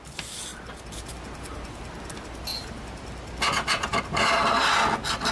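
A coin scraping the scratch-off coating of a lottery ticket in a quick run of short rasping strokes, starting a little over halfway in; before that, only faint handling ticks.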